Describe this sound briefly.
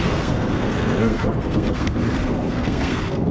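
Surron Ultra Bee electric dirt bike ridden fast over a dirt track: a steady rush of wind and tyre-and-chain noise over rough ground.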